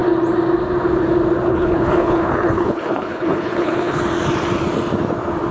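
Diesel engines of road-building motor graders running, the nearest being a Komatsu GD625A, with a steady hum over the engine noise. The sound eases slightly about two and a half seconds in.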